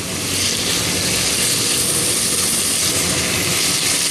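Chopped onion and tomato sizzling in hot oil in a non-stick pan while being stirred with a spatula, a steady hiss that grows a little louder about one and a half seconds in. The tomatoes are being sautéed until soft.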